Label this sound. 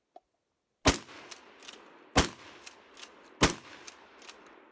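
gunshot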